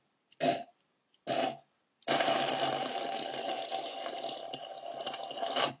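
A man's voice, after two brief short sounds, letting out one long raspy yell of nearly four seconds.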